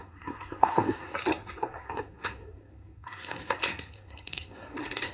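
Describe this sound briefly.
Cardboard phone-box packaging and plastic wrap being handled.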